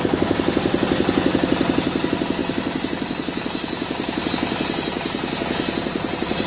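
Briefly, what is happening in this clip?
Stationary engine of a band sawmill running steadily with a fast, even chug.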